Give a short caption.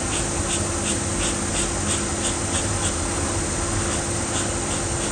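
Marker pen colouring on paper.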